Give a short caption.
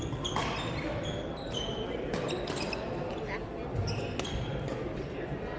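Badminton rally in a gymnasium: repeated sharp racket strikes on the shuttlecock and sneakers squeaking on the hardwood floor, over indistinct voices echoing in the hall.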